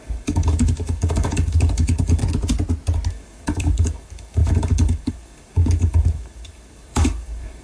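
Computer keyboard typing: runs of quick key clicks as a terminal command is typed, then a pause and one louder single keystroke near the end as the command is entered.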